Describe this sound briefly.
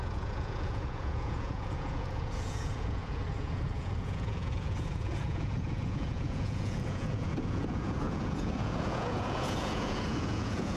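BR Class 44 'Peak' diesel locomotive D4, with its Sulzer twelve-cylinder engine, approaching and passing with a train of coaches.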